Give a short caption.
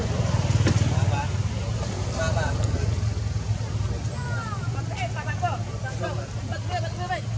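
Steady low engine-like rumble, with faint, unclear voices and chirps over it and a few sharp knocks.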